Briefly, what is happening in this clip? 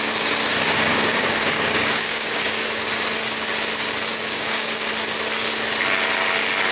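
Pressure washer running, its high-pressure jet spraying water onto brick and concrete: a loud, steady hiss over a steady motor hum.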